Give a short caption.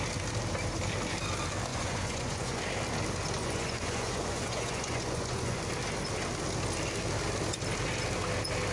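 MTZ-80 tractor's four-cylinder diesel running steadily under load while pulling an SZ-3.6 seed drill, heard from on the drill, mixed with the drill's running clatter and a few small knocks.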